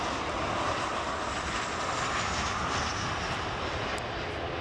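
Airliner's engines running loud as the aircraft passes close by, with a whine that falls slightly in pitch.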